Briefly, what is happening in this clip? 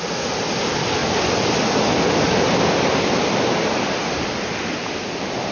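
Ocean surf.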